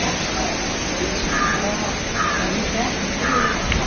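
Three short bird calls about a second apart, faint over a steady background hiss.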